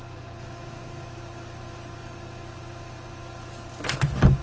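Steady low electrical hum. About four seconds in it is broken by a quick cluster of sharp clicks and a loud low thump.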